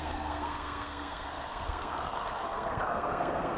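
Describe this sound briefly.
A motor vehicle passing on the road.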